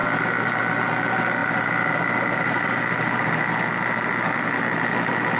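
Steady hum and running-water noise of a reef aquarium's pumps and circulation, with a faint constant whine above it.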